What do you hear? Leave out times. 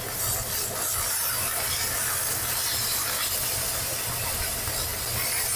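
Turkey burger patties sizzling faintly in a cast iron skillet, with a spatula scraping and rubbing against the pan as it slides under them.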